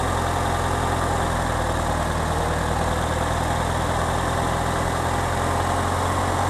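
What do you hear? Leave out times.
Farmall Cub tractor's four-cylinder flathead engine running steadily at an even speed.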